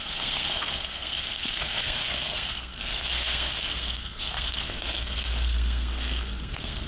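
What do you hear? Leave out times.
Plastic bubble wrap crinkling and rustling continuously as hands fold and press it into a bundle, with scattered sharp crackles.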